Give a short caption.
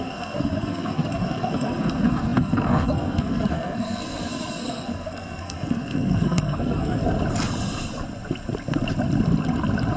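Scuba diver breathing through a regulator underwater.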